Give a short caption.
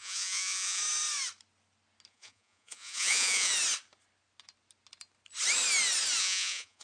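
Cordless drill with a socket running the nuts down on wire rope cable clamps, cinching them onto a looped exercise-machine cable.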